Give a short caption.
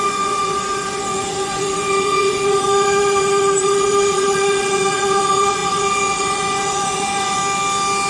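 9 kW HQD air-cooled CNC router spindle running at speed and cutting a wood-based board, a steady high whine over the hiss of the cut.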